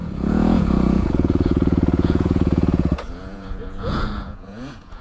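A dirt bike engine revs up and is held at steady high revs, then cuts off abruptly about two and a half seconds in. Quieter, uneven engine sounds from other bikes follow.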